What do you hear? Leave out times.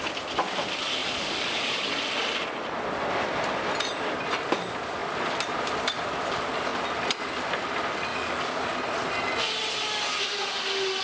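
Steam-powered sawmill running.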